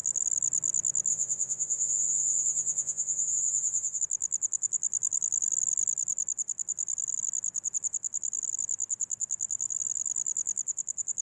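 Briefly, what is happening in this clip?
Insects trilling at night: one unbroken, high, very fast-pulsing trill.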